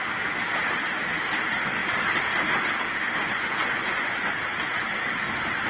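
Steady rain falling on standing water and leafy trees: an even hiss with a few faint drop ticks.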